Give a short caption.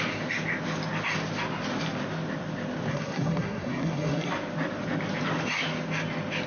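Dog panting as it mouths a person's hand in play, with a few short, sharp breathy sounds now and then.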